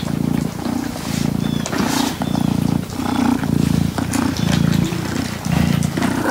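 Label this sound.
cat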